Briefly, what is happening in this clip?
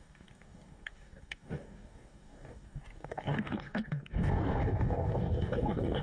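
Underwater sound, muffled through a camera housing: a scuba diver's breathing.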